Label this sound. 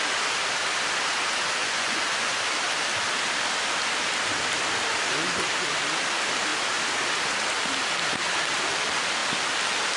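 rain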